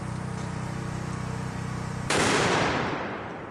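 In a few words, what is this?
rifle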